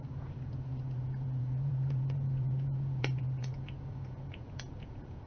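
A small pump bottle of liquid foundation being shaken and handled, with a few light clicks in the second half, over a steady low hum that stops about two-thirds of the way through.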